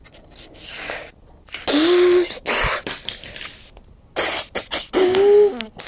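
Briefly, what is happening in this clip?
A child making dinosaur noises with the mouth to voice toy dinosaurs fighting.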